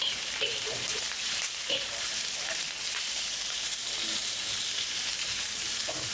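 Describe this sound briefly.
Chicken with shredded cabbage, carrot and bell pepper sizzling in a hot wok as it is stir-fried, with a metal spatula scraping and clanking against the pan.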